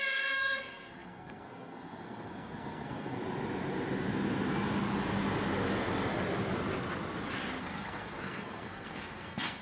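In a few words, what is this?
fire engine siren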